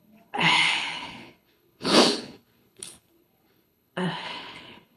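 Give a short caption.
A woman's heavy breathing and sighing.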